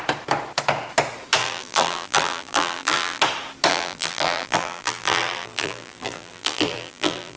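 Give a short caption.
A rubber seal being pressed into place along the front edge of a car hood.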